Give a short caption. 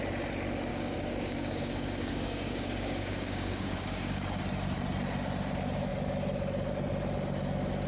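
Kubota BX2350 compact tractor's three-cylinder diesel engine idling steadily.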